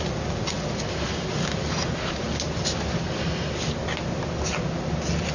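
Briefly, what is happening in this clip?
Painted canvas spinning on a hand-turned wooden turntable: a steady low rumble with scattered light clicks and rattles.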